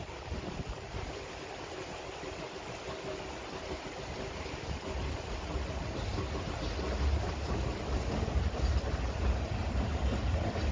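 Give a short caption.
Small narrow-gauge steam train running over a bridge.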